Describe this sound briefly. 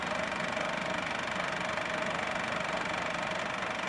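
Film projector running: a fast, even mechanical clatter over a steady whine, the sound laid over an old-film effect.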